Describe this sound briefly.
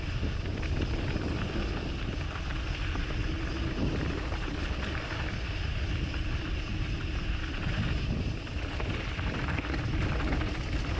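Wind rushing over an action camera's microphone as a mountain bike descends a dirt trail. The tyres rolling and the bike rattling over bumps sound in bursts now and then.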